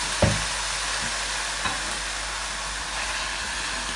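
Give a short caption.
Raw chicken pieces sizzling in a hot karahi, a steady hiss, with a few light knocks as the pieces go in and settle.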